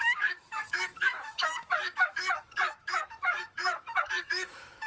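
Guinea fowl calling in a harsh, rapid cackle that repeats about four times a second.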